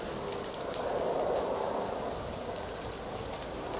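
Crackling and hissing of a forest fire burning through dry undergrowth, with a few sharp pops, the loudest about a second in.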